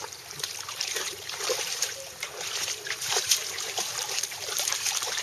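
Lake water lapping and splashing in the shallows around the boats, with many small irregular splashes.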